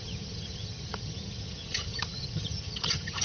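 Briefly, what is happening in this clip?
Water splashing and dripping as a fishing net is hauled in by hand from a pond. The splashes are short and sharp.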